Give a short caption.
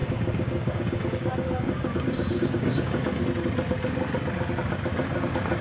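Quad bike (ATV) engines running steadily at low speed, a continuous motor drone.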